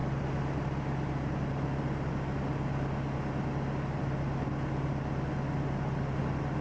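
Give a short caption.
Loud, steady engine and cabin noise of a light aircraft in flight, a low drone with a steady hum.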